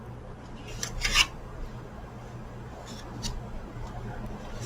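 Card stock rustling and sliding under the hands as it is handled and lined up: brief faint rustles about a second in and near the end, with a couple of soft ticks between.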